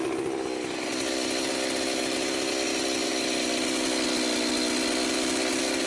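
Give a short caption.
G388 two-stroke chainsaw with a long bar running at high revs while cutting through a log.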